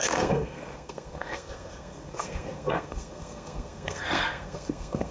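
Rigid cardboard gift box being handled: a loud brush just after the start, then faint scuffs and scrapes of fingers and cardboard, with a short rasp of the snug lid rubbing about four seconds in.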